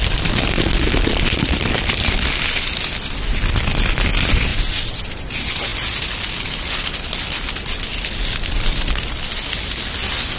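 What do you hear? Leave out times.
Fresh pine branches rustling as their needles are brushed and rubbed right against the microphones.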